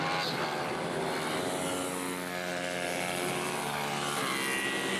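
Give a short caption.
Several small pitbike and Ohvale minibike engines racing together, their overlapping notes repeatedly rising and falling as the riders rev out, shift and pass close by.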